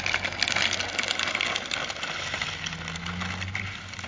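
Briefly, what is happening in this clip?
Hard plastic rear wheels of a drift trike sliding and grinding across rough asphalt, a crackling scrape that fades as the trike moves away.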